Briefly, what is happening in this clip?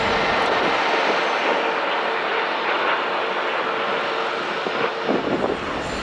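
Jet aircraft engine noise.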